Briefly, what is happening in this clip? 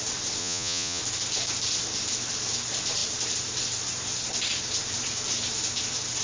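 Shower running: a steady hiss of water spraying from the shower head onto a tiled floor, with scattered droplet splatters.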